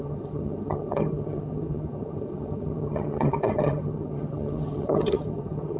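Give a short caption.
Plastic sports-drink bottles being set down on and lifted off a kitchen scale's metal platform.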